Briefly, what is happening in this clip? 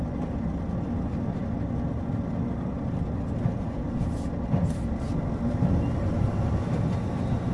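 Running sound of a JR Shikoku 2000-series diesel tilting railcar heard from on board: the diesel engine drones steadily under the rumble of the wheels on the rails.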